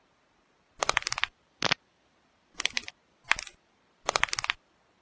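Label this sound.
office chair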